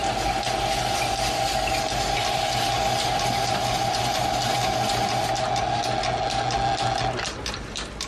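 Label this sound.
metal lathe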